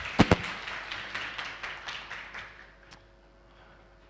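A small audience clapping briefly, the applause thinning out and dying away about three seconds in, with two sharp knocks near the start. A faint steady room hum follows.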